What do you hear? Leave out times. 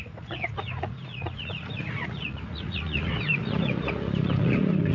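Backyard chickens clucking and calling.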